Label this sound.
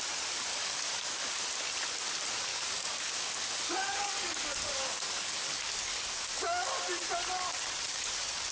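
rain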